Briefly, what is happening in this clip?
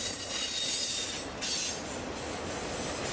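Autorack freight cars rolling past, their steel wheels squealing on the rails in high steady tones that break off and return over the rumble of the cars.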